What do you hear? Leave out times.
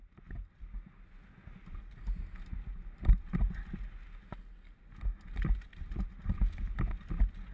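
Downhill mountain bike clattering over a rocky trail, heard from the rider's helmet camera: rapid, irregular knocks and thuds as the wheels and frame hit rocks, over a steady rush of wind and tyre noise.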